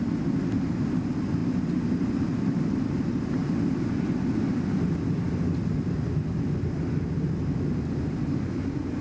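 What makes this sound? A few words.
airliner engine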